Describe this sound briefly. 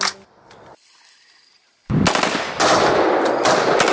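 Automatic rifle fire in bursts.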